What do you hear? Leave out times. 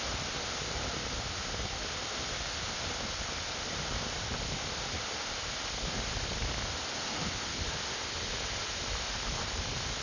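Waterfall pouring close by: a steady, loud rushing noise. Gusts of wind and spray coming off the falls buffet the microphone with flickering low rumbles.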